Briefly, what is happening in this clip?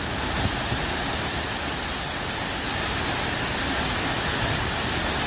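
Derecho straight-line winds and driving rain: a steady rushing noise with gusts buffeting the microphone.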